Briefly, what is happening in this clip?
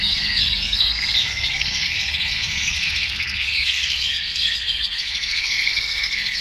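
Many domestic canaries singing at once in their show cages, a continuous chorus of overlapping chirps and trills, with a low rumble underneath.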